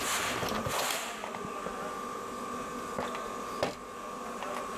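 A steady machine hum with a high whine through it, like a fan or air conditioner running. It is broken by a couple of rustles near the start and two sharp clicks around the middle.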